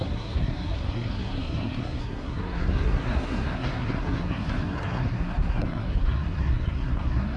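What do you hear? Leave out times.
Heavy diesel trucks and street traffic running with a steady low rumble.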